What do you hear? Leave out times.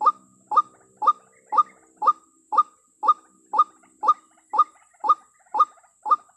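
Female white-breasted waterhen (ruak-ruak) calling, the call used to lure males to a snare.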